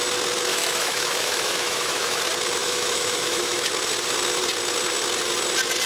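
Steady drone of shop machinery running, with a constant hum over an even wash of noise.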